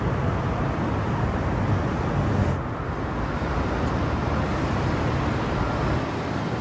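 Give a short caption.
City street ambience: a steady rumble of road traffic.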